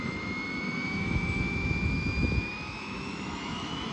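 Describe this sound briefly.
Boeing CH-47 Chinook's turbine engine spooling up at start.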